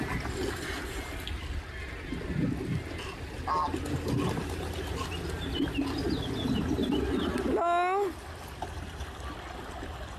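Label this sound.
goose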